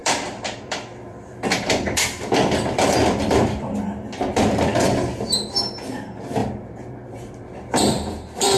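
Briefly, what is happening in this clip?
Metal louvred elevator ceiling grille being handled and fitted into its frame: irregular clanks, knocks and rattles of sheet metal, with a few sharper knocks.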